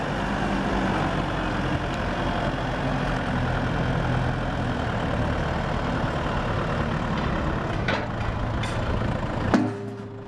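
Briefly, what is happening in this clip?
Claas Elios 230 tractor's diesel engine running, its speed rising and falling as the tractor manoeuvres.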